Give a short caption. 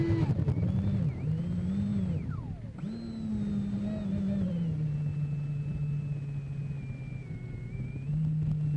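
UL-1 RC hydroplane's motor running, heard from a keyfob camera taped to its deck: a steady whine over rushing water.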